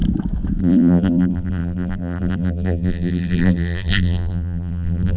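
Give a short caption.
Muffled underwater sound from an action camera in a waterproof housing: a low rumble and sloshing of water moving around it.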